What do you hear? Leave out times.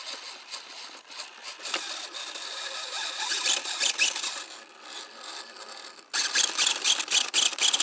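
Electric motor and gears of an Axial scale RC rock crawler whining under throttle as it crawls over rocks.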